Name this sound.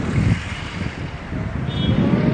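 wind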